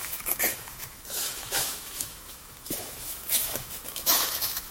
Sound effects > Human sounds and actions
Walking slowly in the forest Location: Poland Time: November 2025 Recorder: Zoom H6 - XYH-6 Mic Capsule
slow, walking, rustle, leaves, stereo, forest